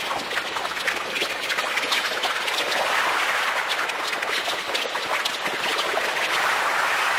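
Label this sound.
rain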